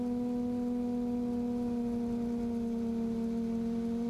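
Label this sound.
drone motors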